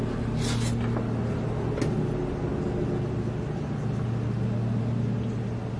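Steady low mechanical hum, as from a motor or fan running, with two brief light scrapes about a half and one and a half seconds in.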